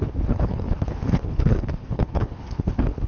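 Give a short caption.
Wind buffeting the microphone of a camera on a moving bicycle: a steady low rumble broken by frequent irregular thumps.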